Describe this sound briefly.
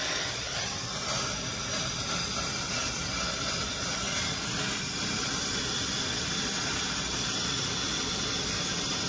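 Gas brazing torch flame hissing steadily while a copper service-valve stub is brazed onto a refrigerator's tubing.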